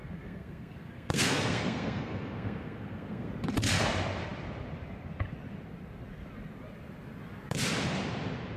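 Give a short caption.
Aerial firework shells bursting.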